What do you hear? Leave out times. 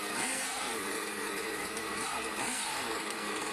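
O.S. Speed glow-fuel two-stroke engine in a Hobao Hyper RC buggy running on a stand, a loud continuous buzz whose pitch wavers up and down throughout.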